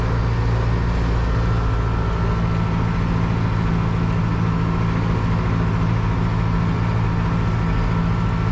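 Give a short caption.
Zetor 7341 Super Turbo tractor's four-cylinder turbodiesel engine running steadily at constant speed, with a thin whine above it that comes and goes.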